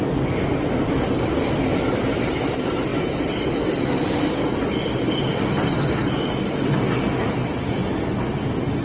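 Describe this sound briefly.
R142 subway train pulling out of the station, rumbling along the rails with its wheels squealing in thin high tones. The rumble fades as it runs off into the tunnel.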